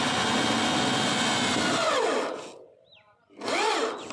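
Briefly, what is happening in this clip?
Electric drill with a hex socket bit driving a self-drilling screw through a steel roofing sheet, its motor running steadily under load.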